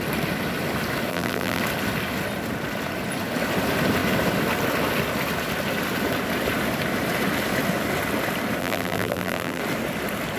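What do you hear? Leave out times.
Whitewater rapids in a stone-lined slalom canoe channel, churning with a steady rush.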